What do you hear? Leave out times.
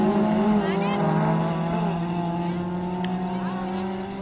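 Several autocross cars racing on a dirt track, their engines revving up and dropping back through gear changes, with several engine notes overlapping.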